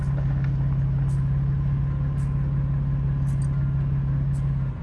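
Vehicle engine and road noise heard from inside the vehicle while driving a forest road: a steady low drone. Near the end the drone drops and there is a brief sharp thump.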